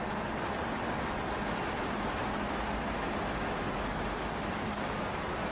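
Steady road traffic noise, an even low hum and hiss, with a few faint short high ticks in the second half.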